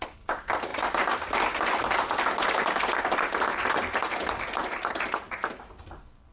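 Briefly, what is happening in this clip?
An audience applauding.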